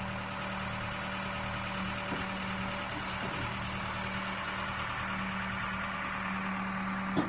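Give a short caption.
1999 Case 580L backhoe loader's four-cylinder diesel engine running steadily as the machine is worked. A few sharp clanks break through.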